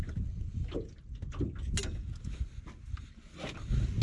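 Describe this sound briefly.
Handling noise: clothing rubbing across the microphone and scattered knocks and thumps as a caught crappie is put into a cooler on the boat, over a low wind rumble.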